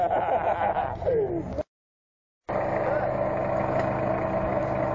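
People talking briefly, then a short cut to total silence, then an Asia Rocsta off-roader's engine running steadily at a constant pitch.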